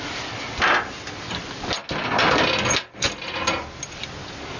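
Handling noise at a glass-fronted gun cabinet: a sharp knock about half a second in, then a cluster of clicking and rattling knocks of wood, glass and metal, settling into faint rustling near the end.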